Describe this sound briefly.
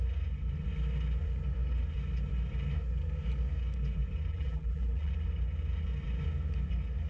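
A boat's engine running steadily while the boat steams along.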